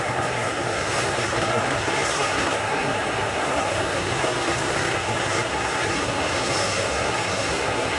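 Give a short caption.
Hand-held turning tool cutting into a spinning wooden blank on a wood lathe, giving a steady scraping rasp over the running machine.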